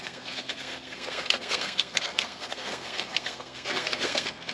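Aluminium poles of a Trekology folding camp chair clicking and clattering as the frame is put together: a steady run of irregular light clicks.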